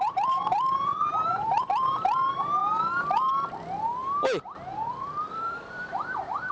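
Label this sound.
ambulance siren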